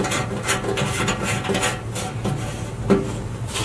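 Round metal multi-pin cable connector being handled and fitted onto its panel socket: irregular small clicks and rubbing, with the cable scraping over the bench. A low steady hum runs underneath.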